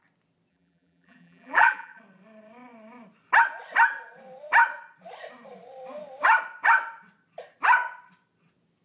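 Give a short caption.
Yorkshire terrier barking in quick bursts of three or four sharp barks, with low growls between some bursts. A toy parrot that records sounds plays the barks back in turn.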